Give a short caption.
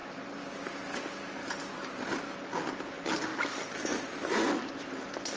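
Zipper and nylon fabric of a soft insulated lunch cooler being handled: scattered short zip strokes and rustles as the pocket is worked.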